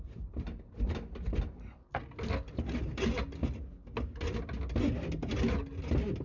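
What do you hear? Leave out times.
Irregular knocking and rattling over a low rumble.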